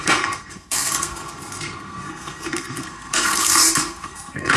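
Plastic wrap pulled off its roll in a cardboard box and torn across the box's cutter edge: clicks at the start, then hissing, crinkling rustles as the film comes free, and a thump near the end.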